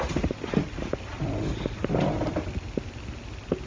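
Handling noise from a phone being moved around: a low rumbling with scattered small clicks and knocks, and a faint murmur about two seconds in.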